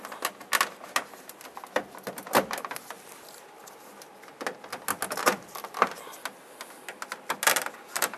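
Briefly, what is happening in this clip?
Plastic push-pin retainers being pressed into a liftgate's interior trim panel: a run of short, irregular plastic clicks and taps as each pin is pushed and seated by hand.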